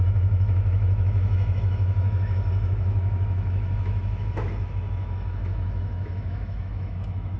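WDP4D diesel-electric locomotive's engine running with a steady, heavy low rumble that slowly grows quieter, a faint steady whine above it and a single click about halfway through.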